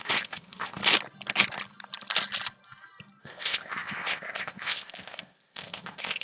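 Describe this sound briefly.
Foil trading-card pack wrappers being torn open and crumpled by hand: a dense, uneven run of sharp crinkles and crackles in clusters.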